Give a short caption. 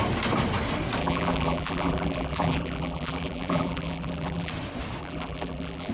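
Narrow-gauge GWR 2-6-2 side-tank steam locomotive No. 8 Llywelyn getting under way.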